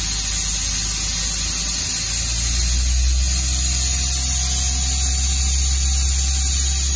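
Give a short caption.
Mazak QTN-200MY CNC turning center's main spindle running with no cutting, its speed set at 3000 rpm, giving a steady electric whine and hum.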